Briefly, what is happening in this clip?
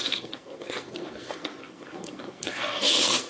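A person eating instant jjajang ramyeon: chewing a mouthful.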